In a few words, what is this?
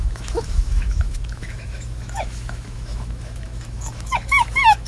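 puppy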